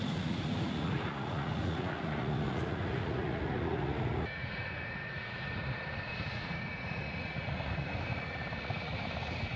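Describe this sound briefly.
A four-engine turboprop running as it taxis.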